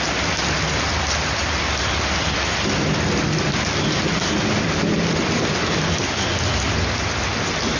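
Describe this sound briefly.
Heavy rain pouring steadily, a dense even hiss.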